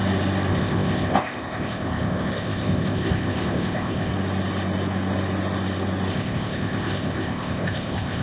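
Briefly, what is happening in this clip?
Truck-mounted borewell drilling rig at work: a steady, loud heavy-engine drone with a dense rushing noise over it as the rig drills and blows dust out of the hole.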